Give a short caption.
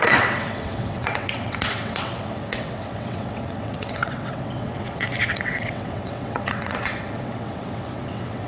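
Scattered clinks and knocks of ceramic bowls, eggs and utensils being handled on a kitchen counter.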